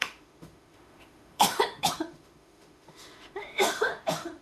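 Hand claps, about five a second, stopping under half a second in; then a single cough about one and a half seconds in, followed by a few short vocal sounds near the end.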